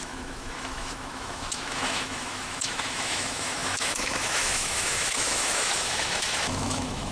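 Skate-skiing on hard-packed snow: the skis hiss and scrape across the snow, louder for a few seconds in the middle, and sharp clicks come every second or so as the poles strike the snow.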